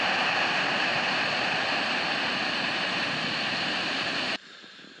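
Backpacking gas canister stove burning at full flame, a steady loud roar that cuts off suddenly near the end.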